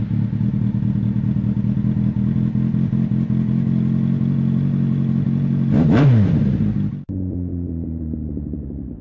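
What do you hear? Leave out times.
Motorcycle engine recorded from the rider's own bike.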